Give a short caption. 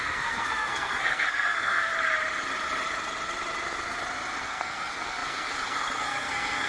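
Go-kart engine running hard. Its pitch climbs slowly and falls several times as the kart speeds up and slows.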